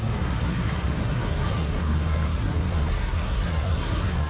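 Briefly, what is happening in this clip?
City street traffic: motor vehicle engines running close by with a steady low rumble over general road noise.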